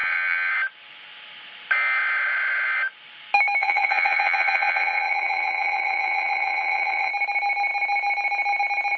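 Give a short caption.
NOAA Weather Radio Emergency Alert System warning: two short bursts of warbling data tones (the SAME header).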